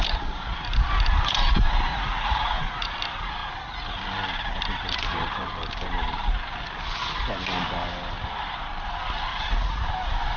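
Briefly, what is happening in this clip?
Massed chorus of sandhill cranes: many birds calling at once in a continuous overlapping din.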